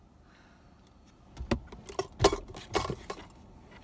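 Handling noises from a liquid lipstick tube and its small paper box being unpacked. After a quiet start, a quick run of knocks, taps and clinks comes about one and a half seconds in and stops about a second and a half later.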